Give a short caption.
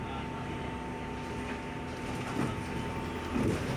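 Volvo B5LH diesel-electric hybrid bus heard from inside the cabin while driving: a steady running noise with held tones that do not change pitch.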